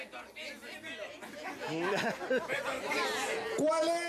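A group of people chattering, with several voices overlapping at once and getting louder about halfway through.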